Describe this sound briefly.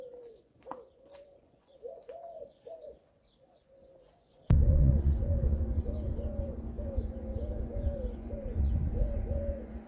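A dove cooing over and over in short arched calls.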